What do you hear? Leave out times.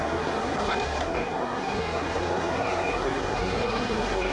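Hidromek HMK 102S backhoe loader's diesel engine running, its pitch rising and falling as it works, while its reversing alarm beeps steadily in three separate runs.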